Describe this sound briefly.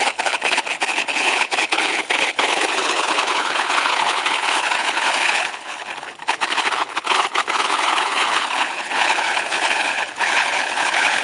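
3D-printed RC car with a brushless electric motor driving over rough, bumpy pavement: a steady rattling crackle from its wheels and body, with a faint wavering motor whine.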